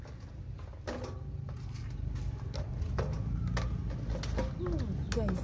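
Wooden pestle pounding green peppers, garlic and onion in a plastic bowl: a handful of irregular, dull knocks a second or more apart.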